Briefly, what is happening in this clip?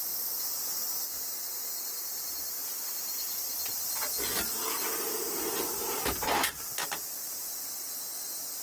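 Handling of a wooden fold-down table.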